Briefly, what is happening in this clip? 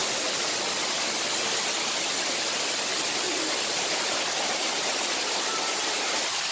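Water rushing down a small waterfall cascade inside a stone tunnel: a steady, loud rush.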